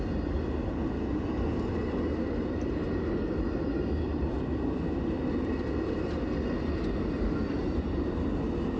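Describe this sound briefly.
Amtrak Auto Train's bi-level autorack cars rolling past: a steady rumble of steel wheels on rail, with faint high ringing tones and a few light clicks over it.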